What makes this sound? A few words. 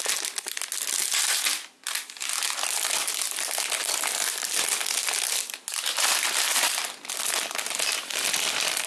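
plastic bag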